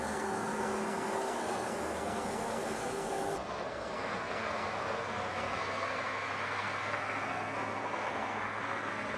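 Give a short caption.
Convoy of Ural army trucks driving past, their diesel engines running steadily over tyre noise on a wet road.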